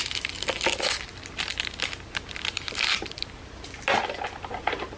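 Thin plastic straw wrapper on a drink-yogurt cup crinkling and tearing as it is pulled open, in irregular crackles, with a sharper crackle about four seconds in.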